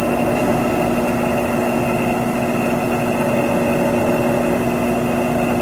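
IntraSpin benchtop centrifuge humming steadily with a few constant tones over a low hiss, while its rotor coasts down to a standstill at the end of a test run.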